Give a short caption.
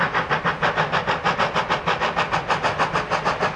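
GWR 'Dukedog' 4-4-0 steam locomotive working hard with a train, its chimney exhaust beats fast and even, growing louder as it approaches.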